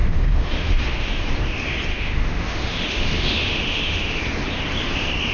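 Outdoor nature ambience: a steady low rumble with patches of high chirping that come and go every second or so.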